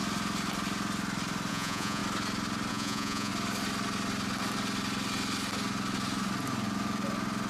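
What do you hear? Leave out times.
A steady low mechanical hum, like a motor running at a constant speed.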